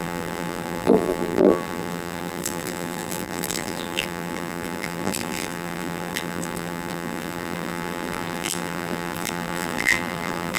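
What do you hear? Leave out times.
Egg being cracked and separated over glass bowls: a run of sharp clicks and taps.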